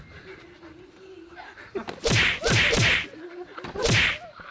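Boxing-glove punches in a sparring exchange: loud swishing smacks about two seconds in, then a quick pair, then another just after four seconds.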